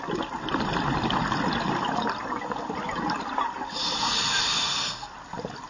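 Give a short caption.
Scuba diver breathing through a regulator underwater.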